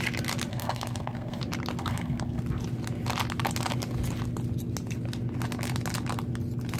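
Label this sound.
plastic packaging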